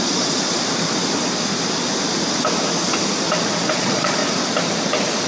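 Steady background hiss at an open-air railway platform. About halfway through, short, sharp ticks start, two or three a second.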